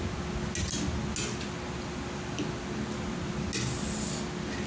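A metal fork clinks against a plate about five times, the loudest knock with a short ring near the end, over a steady low hum.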